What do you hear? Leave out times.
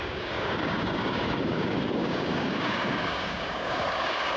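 Boeing 787's jet engines in reverse thrust during the landing rollout.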